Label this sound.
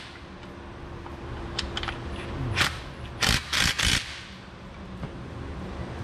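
ratchet wrench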